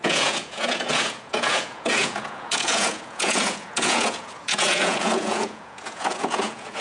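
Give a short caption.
Shovels scraping and digging through loose sandy soil at a fence post hole.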